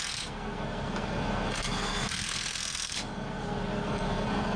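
Cordless drill boring a 3/4-inch hole through steel for a brake line, run in short bursts: one stops about half a second in, and a second lasts about a second in the middle, with a click between them.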